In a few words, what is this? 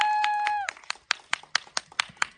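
violin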